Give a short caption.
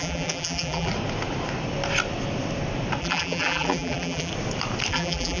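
Scattered clicks, taps and light rustles of hands handling a smartphone box and its contents: cardboard tray, paper warranty packet and plastic wrapping.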